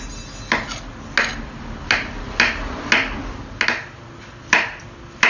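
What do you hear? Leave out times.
Chef's knife chopping on a wooden cutting board.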